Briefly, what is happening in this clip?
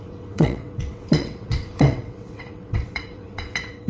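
Irregular knocks and clatters of kitchen tools on a floured worktop: a wooden rolling pin and a small metal tool tapping and set down on the counter while roti dough is shaped. A steady low hum runs underneath.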